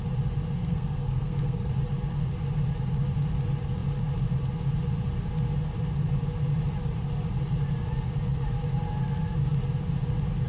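Steady low rush of fast-flowing river water, unbroken throughout.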